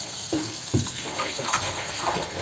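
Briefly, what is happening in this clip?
Kitchen tap running steadily into the sink.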